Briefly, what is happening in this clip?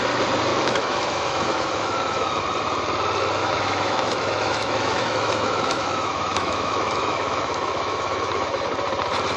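Small motorcycle engine running while riding, its note rising and falling with the throttle, with scattered clicks and knocks.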